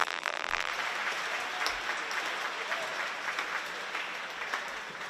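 Audience applauding, a dense spread of hand claps that eases off toward the end.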